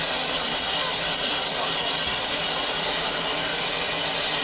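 Drummond M7 0-4-4 tank steam locomotive standing still with steam hissing steadily and loudly.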